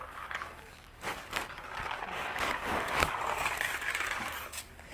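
Toy remote-control JCB loader driving on a concrete floor: the rough, noisy running of its small motor, plastic gears and wheels on the rough surface, setting in about two seconds in after a few scattered clicks.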